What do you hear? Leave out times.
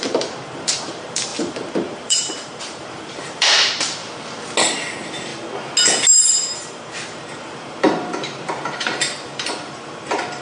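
Irregular metallic clinks and clanks of hand tools and metal hardware being handled at a car's front wheel hub, a few with a short metallic ring.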